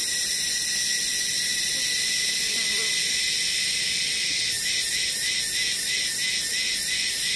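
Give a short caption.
Forest insect chorus: a steady high-pitched drone of crickets or cicadas.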